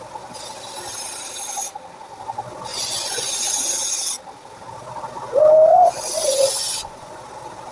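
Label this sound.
file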